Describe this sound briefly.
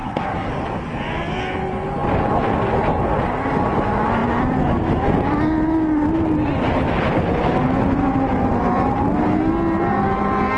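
Off-road racing buggy engines revving hard and easing off.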